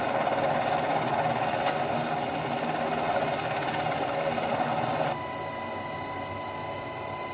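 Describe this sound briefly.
Helicopter engine and rotor noise heard from inside the cabin, played back over room speakers: a steady mechanical drone.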